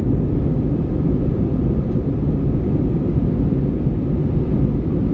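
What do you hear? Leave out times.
Steady cabin noise of a jet airliner in flight, heard from inside the cabin: an even, low rumble of engines and airflow with a faint hum above it, unchanging throughout.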